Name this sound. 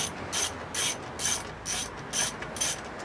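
ratchet wrench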